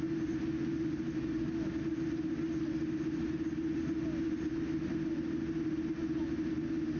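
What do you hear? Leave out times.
Cabin noise inside a Boeing 787-9 airliner taxiing: a steady drone with a strong, constant low hum.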